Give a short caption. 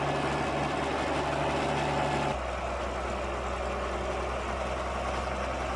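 County 1124 tractor's diesel engine running steadily under load while it pushes and levels chopped maize.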